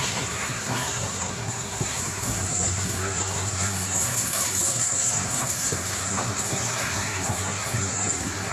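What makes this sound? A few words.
escalator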